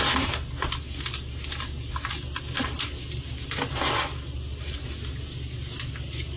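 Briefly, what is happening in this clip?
Dried baking soda and gym chalk cake, coated in cornstarch, crunching and crumbling as it is squeezed and broken apart by hand.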